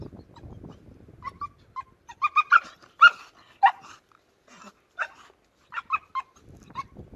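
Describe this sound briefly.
Pit bull letting out a string of short, high-pitched yips and barks with gaps between them.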